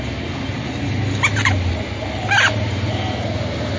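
A chicken giving short, high squawks as it is being slaughtered with a knife. Two come close together about one and a half seconds in, and one more a second later.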